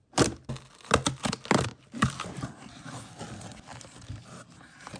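Packing tape on a cardboard box being slit with a blade, a few sharp rips, followed by crinkling and rustling of packaging as a plastic slime container is unwrapped.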